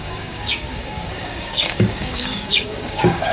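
Close-up eating sounds of rice and chicken eaten by hand: soft mouth clicks and smacks while chewing, with a few low knocks around the middle and near the end and one faint, short high glide.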